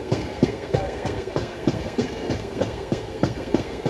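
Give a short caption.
Wheels of a moving passenger sleeper coach clattering on the track, heard from the coach doorway.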